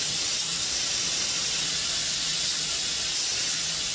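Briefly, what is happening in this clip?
Belt grinder running, its abrasive belt sanding a knife handle of zelkova wood, brass pins and polycarbonate liners over a small contact wheel: a steady hiss.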